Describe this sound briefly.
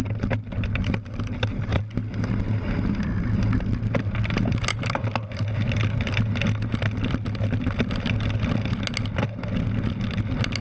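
Wind buffeting and riding noise picked up by a handlebar-mounted action camera on a cyclocross bike ridden over grass and pavement. It is a steady low rumble, with sharp knocks and rattles from bumps scattered through it.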